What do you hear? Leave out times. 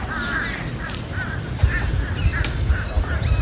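Wild birds calling.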